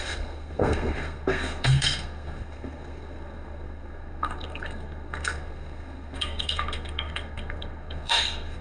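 Glass bottle handled at a table while liquid is poured from it into a drinking glass: scattered small clicks and glass clinks, and a knock about one and a half seconds in. A sharp click near the end, the loudest sound, comes as the bottle is closed.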